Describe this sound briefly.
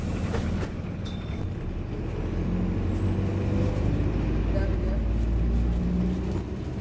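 Optare Versa single-deck diesel bus heard from inside the saloon while under way.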